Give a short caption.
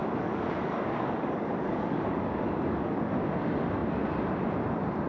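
An R68 subway train running through the station on the express track without stopping.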